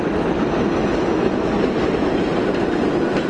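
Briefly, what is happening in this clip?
Bombardier R62A subway train pulling into the station.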